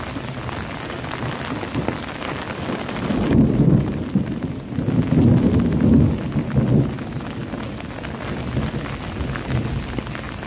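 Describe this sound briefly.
Steady rain falling on trees and foliage.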